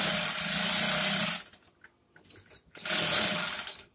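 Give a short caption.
Industrial sewing machine, driven by its under-table clutch motor, running in three short runs of stitching as the foot pedal is pressed and let go.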